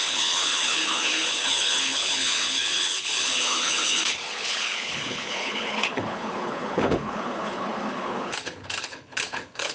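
Angle grinder with a cut-off disc cutting into a rusted bolt on the steel deck, running under load with a steady high whine. After about four seconds the cut lightens, with a couple of knocks, and a run of metal clanks follows near the end.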